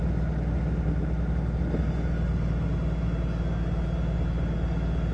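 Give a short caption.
Heavy truck's diesel engine running steadily at an even speed.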